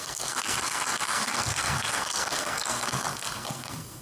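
Audience applause: many people clapping at once, a dense patter that thins out and fades near the end.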